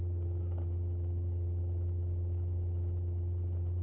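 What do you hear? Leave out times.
Honda Civic EF sedan's four-cylinder engine running steadily while driving, over a loud low road rumble.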